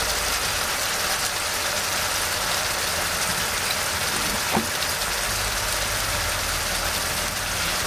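Tomato-chili sambal with pindang tuna simmering in a pan on the stove: a steady sizzling hiss, with a low hum underneath that comes and goes.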